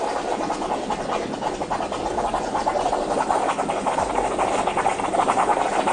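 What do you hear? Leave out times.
Plasma torch of a CNC plasma table cutting through sheet metal: a steady hiss of the plasma arc and cutting air.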